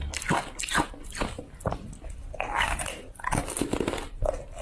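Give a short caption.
Ice cubes coated in matcha powder being bitten and chewed: a quick, irregular run of sharp crunching cracks as the ice breaks between the teeth.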